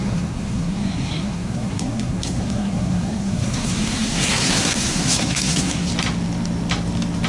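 Oiled, plastic-gloved hands kneading bare skin: scattered sticky clicks and squishes, with a longer rubbing squish about four and a half seconds in, over a steady low hum.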